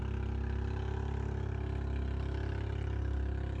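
A steady, loud engine drone at an even, unchanging pitch.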